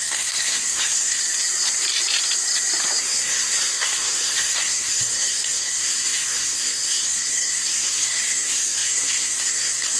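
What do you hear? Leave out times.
A steady chorus of night insects with a fast pulsing trill, over irregular sloshes and splashes of water as someone wades a shallow creek.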